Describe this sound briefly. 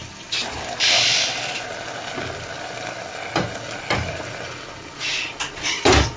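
A wooden spatula knocks a few times against a non-stick frying pan while chayote stir-fries in it with a faint sizzle.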